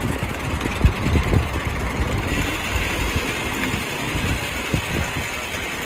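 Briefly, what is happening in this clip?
Outdoor ambience from a moving bicycle: wind buffeting the microphone in uneven low gusts over steady rolling noise, with a few sharp clicks and the voices of people nearby.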